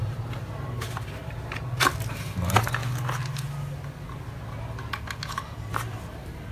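A 9.6 V cordless drill being handled: scattered sharp plastic clicks and knocks over a low steady hum that fades out about five and a half seconds in.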